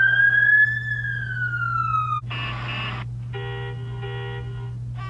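A siren sounds one wail, rising and then falling in pitch over about three seconds, followed by a short harsh blast and then two horn toots.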